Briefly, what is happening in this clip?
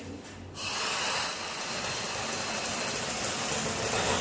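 Motor-driven domestic sewing machine stitching a seam, running in three stretches: a short run, a longer one.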